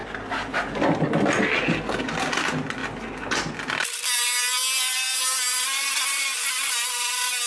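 Sandpaper rustling and clicking as it is handled. About three and a half seconds in, a Makita cordless drill starts and its motor whines steadily at one pitch while it spins a wooden handle blank inside a wrap of sandpaper, then stops just before the end.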